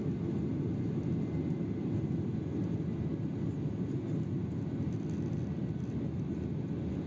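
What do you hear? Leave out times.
Jet airliner's engines at takeoff power heard from inside the cabin, a loud steady low rumble through the takeoff roll and climb-out.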